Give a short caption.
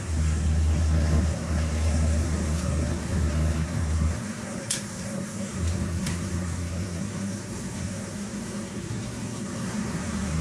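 Mini ceiling fan running with a steady electric motor hum.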